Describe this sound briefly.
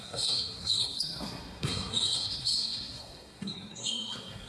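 Basketball game on a wooden gym floor: the ball bouncing in repeated sharp knocks, mixed with many short high-pitched squeaks of sneakers as players cut and stop.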